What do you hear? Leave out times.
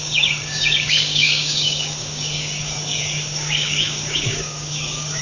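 Natural ambience of many birds chirping and calling, with short notes all the way through over a steady high hiss.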